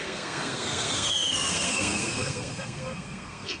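An aircraft passing over: a rushing noise that swells and fades, with a high whine falling steadily in pitch.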